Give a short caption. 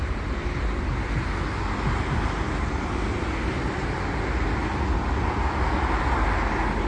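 City road traffic.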